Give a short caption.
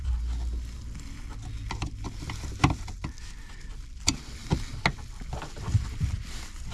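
A five-wire plastic harness connector being worked loose by hand from a first-generation Ford Explorer's 4x4 module and unplugged: irregular clicks, taps and scrapes of plastic, over a low steady rumble.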